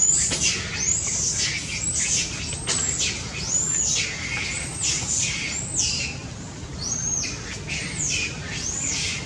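A macaque's shrill cry, rising and falling in pitch, repeated more than a dozen times at about one cry a second.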